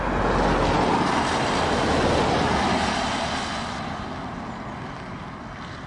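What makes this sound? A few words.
truck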